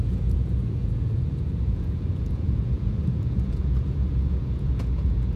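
Cabin noise of a private jet rolling along the runway: a loud, steady rumble from the engines and wheels.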